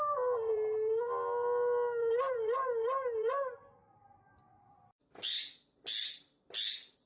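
Husky howling: one long howl that steps down in pitch, then wavers up and down before it fades out. A little over a second after it ends, a run of short harsh bursts starts, evenly spaced about two-thirds of a second apart.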